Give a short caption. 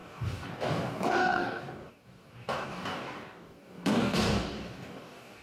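Taekwondo strikes and blocks landing on a padded chest protector and on arms, with feet stamping on a wooden floor.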